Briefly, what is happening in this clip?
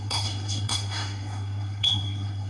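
A metal spoon clinking and scraping against a glass mixing bowl as sliced snake gourd is tossed in a flour-and-spice coating: about ten irregular sharp clinks with a brief ring.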